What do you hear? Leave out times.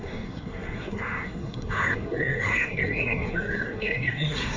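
Crows cawing amid the chirping of small birds, over many sharp taps as a house crow's beak pecks grain off a concrete floor.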